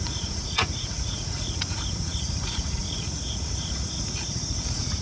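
Insects chirping: a steady high-pitched drone with a short chirp repeating about three times a second. One sharp click about a second in.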